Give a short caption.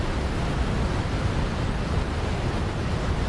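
A large waterfall's water rushing as a steady, even hiss.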